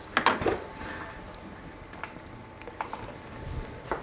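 A plastic SMD component storage box being handled on a workbench: a quick cluster of clicks and knocks about half a second in, then a few faint ticks.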